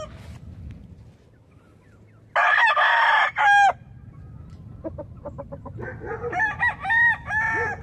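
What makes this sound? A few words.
rooster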